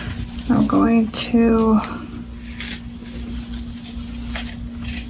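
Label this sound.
voice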